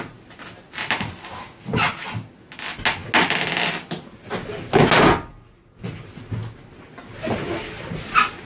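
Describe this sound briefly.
Latex balloon squeaking and rubbing under a person's weight as they sit and bounce on it, in several separate strains, some rising in pitch.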